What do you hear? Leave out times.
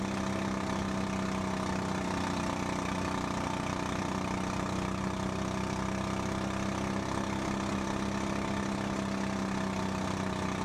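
Quarter midget race car's small single-cylinder engine running at a steady high speed, heard from inside the car's cockpit. The pitch holds nearly constant, wavering only slightly through the laps.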